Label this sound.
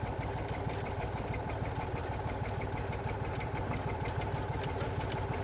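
diesel locomotive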